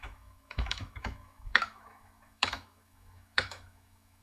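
Computer keyboard and mouse clicks: a dozen or so sharp, irregularly spaced clicks.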